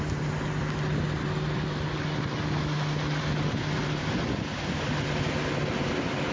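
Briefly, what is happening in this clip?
A motor engine running with a steady low hum, under wind noise on the microphone.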